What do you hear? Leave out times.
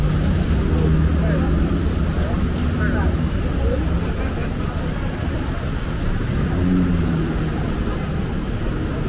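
Busy city street traffic: a steady low rumble of passing vehicles.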